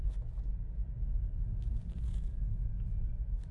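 Steady low rumble inside the cabin of a Tesla Model 3 rolling slowly along, with no engine note, and a few faint clicks.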